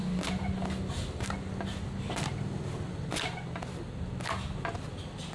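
Sharp knocks and slaps from roti canai being made, coming irregularly about once a second over a steady low hum.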